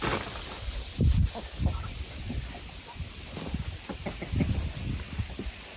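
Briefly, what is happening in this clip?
Hands digging and sifting through loose garden soil for potatoes: soft scraping and rustling with irregular dull thumps.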